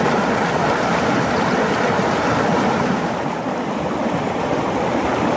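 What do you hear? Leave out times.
Shallow river running over stones.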